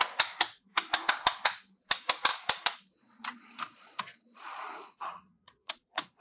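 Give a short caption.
Small neodymium magnetic balls clicking sharply as they snap together and onto a magnet-ball build.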